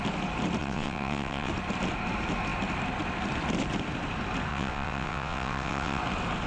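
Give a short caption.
Steady rush of wind and road noise from a road bike ridden at speed, picked up by its action camera, with a few faint steady tones running through it.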